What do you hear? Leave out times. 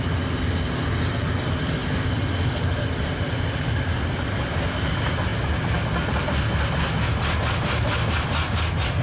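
KiwiRail diesel-electric freight locomotive working under load.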